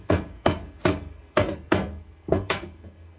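Rubber mallet tapping a fired clay ashtray, about eight quick knocks over roughly three seconds, trying to free a lid that has stuck fast to its base in the kiln. The pieces do not come apart.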